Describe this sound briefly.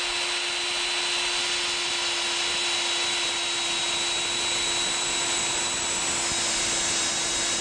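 Handheld power drill boring into the joint where a diagonal wooden brace meets a fence post.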